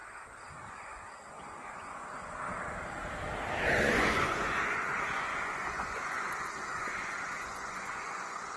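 A car passing close by on an asphalt road: its tyre and engine noise builds over a few seconds, peaks about four seconds in, then fades as it drives away.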